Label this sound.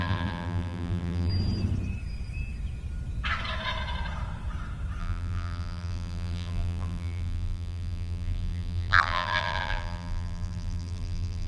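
turkey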